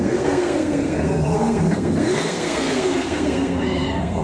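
A motor vehicle engine revving up and down several times, its pitch rising and falling with each rev.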